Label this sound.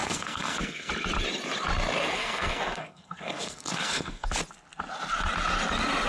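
RC car motor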